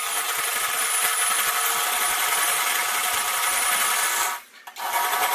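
Electric hand mixer running steadily, its beaters whisking egg whites in a glass bowl toward soft peaks. The motor whine cuts out for a moment about four and a half seconds in, then carries on.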